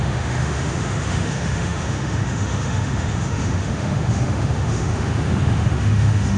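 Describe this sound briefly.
Street traffic: a steady rumble of passing vehicle engines on a busy city street, with short high chirps scattered through it.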